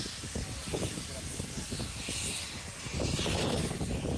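Steam trains running side by side on parallel tracks, heard from an open carriage window: a low running rumble with irregular knocks and a hiss of steam, over passengers' voices. The noise grows louder about three seconds in.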